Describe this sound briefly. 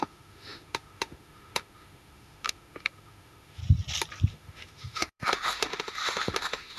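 Scattered single clicks.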